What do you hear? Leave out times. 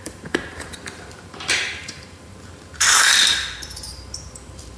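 Light clicks and rustling of a rubber balloon being handled.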